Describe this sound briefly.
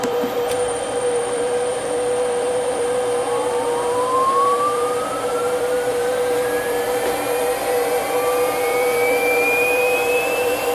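1.5 kW water-cooled CNC spindle driven by a Huanyang inverter on 110 V, spinning up from rest on its first run.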